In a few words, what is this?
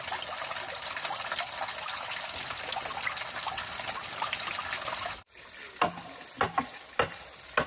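machete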